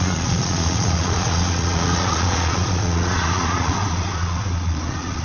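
Super Air Jet Airbus A320's twin jet engines running loud as the airliner rolls along the runway past and away, with a high hissing whine that is strongest at first; the sound eases off a little over the last second or so.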